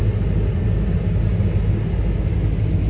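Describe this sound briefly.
Combine harvester running during harvest: a steady low engine and machinery rumble with a constant hum, unchanging throughout.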